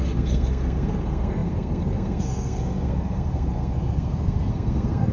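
Large coach engine idling with a steady low rumble, and a short sharp burst of compressed-air hiss, as from the air brakes, a little under two and a half seconds in.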